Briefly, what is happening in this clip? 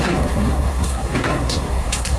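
Hand tools knocking and clinking at a workbench, about five separate sharp knocks with several fainter ticks between them.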